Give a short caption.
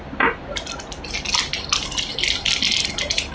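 Thin clear plastic packaging crinkling in several bursts as small plastic parts are unwrapped and handled.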